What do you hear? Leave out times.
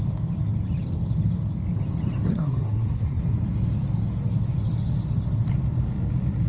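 Steady low outdoor rumble.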